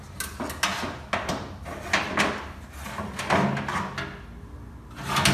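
Metal-cased power supply units and cables being shifted around inside a steel server cabinet: a series of knocks, clunks and scraping rustles, the loudest near the end.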